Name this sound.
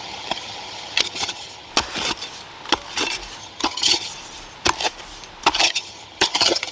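digging tool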